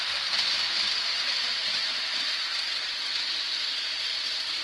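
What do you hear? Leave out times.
Model trains running on the layout's track.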